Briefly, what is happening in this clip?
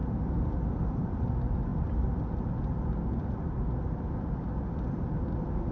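Steady road and engine noise heard inside a moving car's cabin while driving at street speed.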